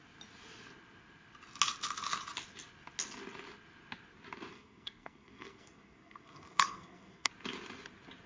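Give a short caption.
Crinkly plastic snack packaging being handled, with scattered crackles and clicks.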